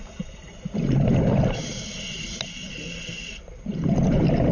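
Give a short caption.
Scuba diver breathing through a regulator underwater. A high hiss on each inhale alternates with a louder rush of exhaled bubbles, about six breaths in all.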